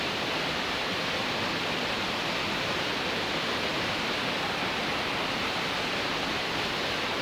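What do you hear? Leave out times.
Waterfall: a steady, even rush of falling water that never changes.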